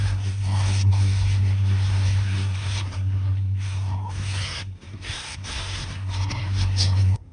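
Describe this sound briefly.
A cloth rubbed back and forth along a wooden axe handle, working in wood oil, in repeated scratchy strokes over a steady low hum.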